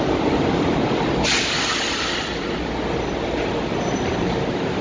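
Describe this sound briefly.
Subway trains running through an underground metro station.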